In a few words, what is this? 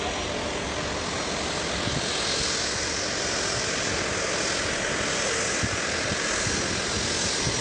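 jet airliner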